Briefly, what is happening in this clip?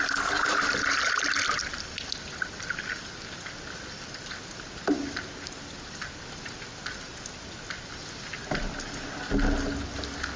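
Canoe paddle strokes.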